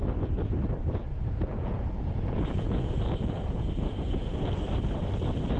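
Heavy wind buffeting on the microphone of a bicycle moving at speed: a steady, loud, rumbling rush. About two seconds in, a faint high steady tone joins for about three seconds.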